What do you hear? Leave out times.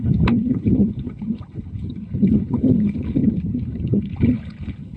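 Wind buffeting the microphone over water slapping against the hull of a small outrigger fishing boat, swelling and easing unevenly, with a few light knocks.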